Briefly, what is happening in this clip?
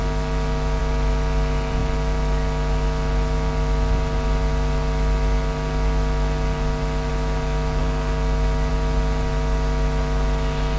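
Steady low electrical mains hum with a faint hiss underneath, unchanging throughout: the noise floor of the recording setup.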